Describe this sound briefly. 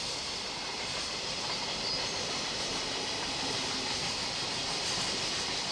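Long freight train of container flatcars rolling past steadily, its wheels on the rails making a continuous rumble with faint high squealing above it.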